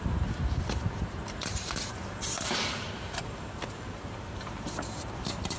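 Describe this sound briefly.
Pneumatic roofing nailer firing into asphalt shingles.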